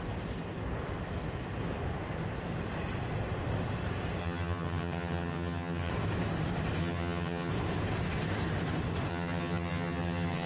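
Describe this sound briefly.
Intermodal freight train's cars rolling past: a steady rumble and rattle of wheels on the rails, with brief sharp high squeaks now and then.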